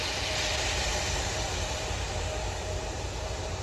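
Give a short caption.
Boeing 777 jet engines at taxi power: a steady whine over a rushing noise.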